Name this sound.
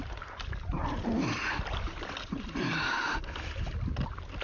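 fish splashing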